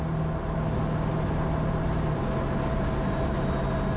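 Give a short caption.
Steady drone of a 7.3L turbo-diesel Ford F-350 pickup cruising at highway speed, with road noise, heard from inside the cab.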